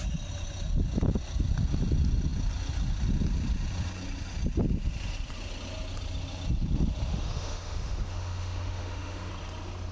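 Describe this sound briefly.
Porsche 996 Carrera 4S's 3.6-litre flat-six idling steadily.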